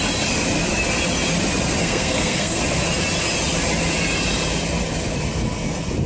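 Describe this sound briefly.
Freight train cars (covered hoppers) rolling past close by: a steady rumble and rattle of steel wheels on the rail.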